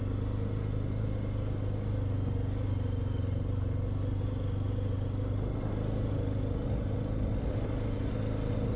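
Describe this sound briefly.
Four-wheeler (ATV) engine running steadily as it rides along at an even pace.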